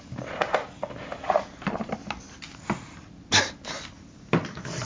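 Scattered short knocks and scuffs as a bulldog mouths and picks up a rubber frisbee from a wooden floor. The loudest is a sharp knock about three and a half seconds in.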